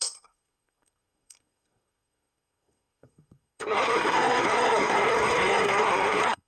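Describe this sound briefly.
A few short metal clinks as bar stock is handled.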